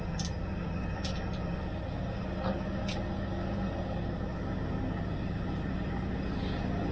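Steady low rumble of an ICE high-speed train carriage at speed, heard from inside the cabin, with a few faint clicks.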